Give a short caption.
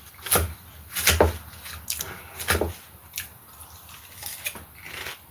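Close-up chewing of a lettuce salad: irregular crisp crunches and mouth clicks that go on throughout.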